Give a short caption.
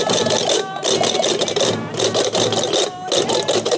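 Chácaras.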